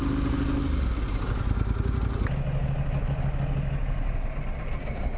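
Motorcycle engine running at low revs while riding slowly in traffic, with a steady rushing noise, and the sound changes abruptly about halfway through.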